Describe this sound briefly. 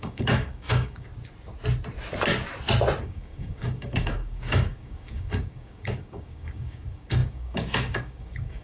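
Irregular sharp metallic clicks and ticks of a turbo decoder pick being worked under tension in a JUWEL 4x4 double-bit safe lock, setting its wafers while the lock is being picked open.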